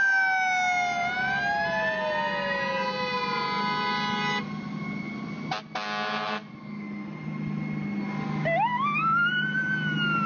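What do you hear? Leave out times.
Sirens on several fire trucks driving past, sounding together.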